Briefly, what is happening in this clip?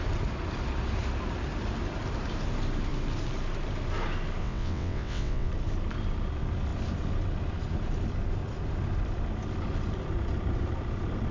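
Steady road and engine rumble of a car being driven, with some wind noise and a few short knocks along the way.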